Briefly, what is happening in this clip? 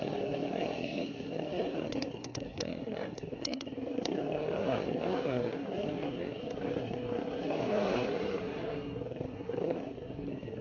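Dirt bike engine revving up and down as it is ridden over a rocky trail.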